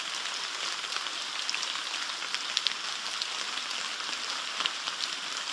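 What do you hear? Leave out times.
Rain pattering on forest foliage.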